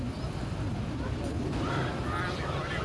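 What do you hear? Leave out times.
Sprintcar engines running at low speed, a steady rumble.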